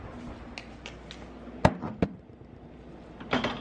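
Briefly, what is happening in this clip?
Knocks and clatter of the camera being handled and set down on a kitchen countertop: two sharp knocks.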